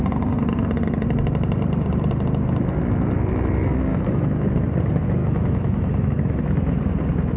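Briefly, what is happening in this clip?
A group of vintage two-stroke scooters, Vespas and Lambrettas, riding past in a convoy with their engines running steadily.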